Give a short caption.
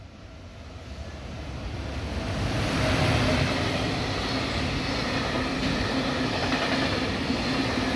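JR Freight container train passing through a station.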